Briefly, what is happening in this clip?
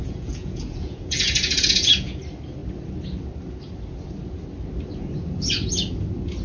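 Small songbirds chirping in short, scattered calls.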